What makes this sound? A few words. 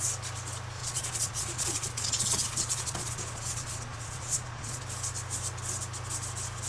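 paintbrush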